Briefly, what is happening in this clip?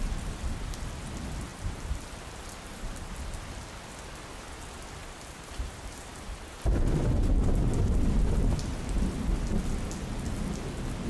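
Steady rain with thunder.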